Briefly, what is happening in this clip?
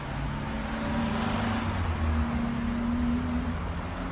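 Road traffic at a city intersection: a steady low engine rumble with several cars passing close by, swelling and fading in turn.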